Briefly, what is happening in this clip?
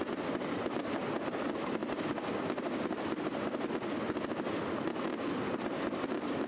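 Professional fireworks display: a dense barrage of rapid, overlapping bangs and crackle.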